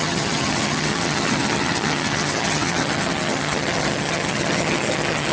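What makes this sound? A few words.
river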